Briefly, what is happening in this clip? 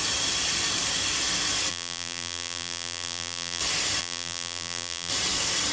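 Toilet cistern refilling after a flush: a steady hiss of water running in.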